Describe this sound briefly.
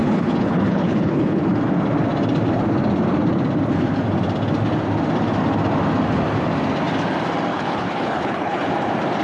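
Airbus A321 jet engines at takeoff thrust during the takeoff roll and climb-out.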